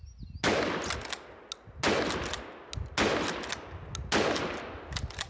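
Charles Daly 301 pump-action 12-gauge shotgun firing four shots, a little over a second apart, starting about half a second in, with short, sharp clacks between the shots.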